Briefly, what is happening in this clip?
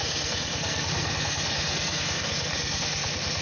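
Circular saw bench driven by a single-cylinder diesel engine.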